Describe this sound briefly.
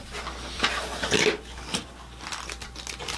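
Paper and plastic packaging rustling and crinkling as an instruction sheet is handled and small bagged parts are lifted out of a cardboard box, in irregular bursts with short quiet gaps.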